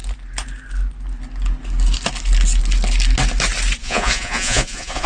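Wrapping on a small cardboard blind box being torn and crinkled off by hand, with rustling that grows busiest from about one and a half seconds in and a few sharp snaps of the wrapping.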